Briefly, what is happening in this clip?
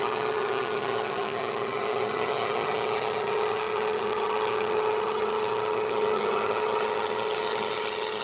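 Engine and caged pusher propeller of a powered parachute at takeoff power.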